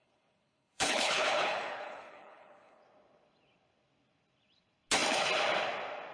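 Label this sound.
rifle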